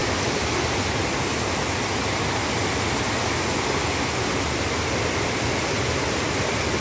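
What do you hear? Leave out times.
Swollen mountain stream rushing over rock cascades, a steady loud roar of white water, running high after heavy rains.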